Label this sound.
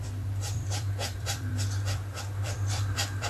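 marker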